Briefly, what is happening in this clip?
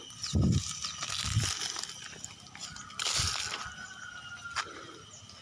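Footsteps on dry soil and handling of a handheld camera: scattered thumps and light crackles over a quiet outdoor background.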